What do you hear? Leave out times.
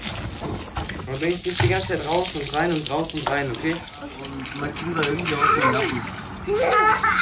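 Water running from a garden hose and splattering onto a concrete roof as a man rinses his arms and head under it. People's voices come and go over it.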